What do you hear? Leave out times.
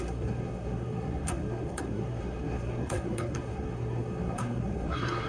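Hook pick working the pins of a pin-tumbler lock cylinder held under tension: about seven scattered, sharp little metallic clicks.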